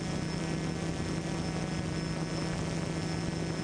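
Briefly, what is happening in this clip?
DJI Phantom quadcopter's motors and propellers hovering, heard from the camera mounted on the drone: a loud, steady buzz with a constant high whine over it.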